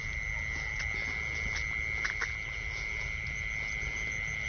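A steady, unbroken high-pitched insect trill, cricket-like, holding one pitch, over a low rumble with a few faint clicks.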